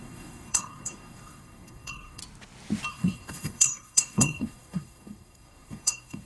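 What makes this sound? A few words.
playground spinner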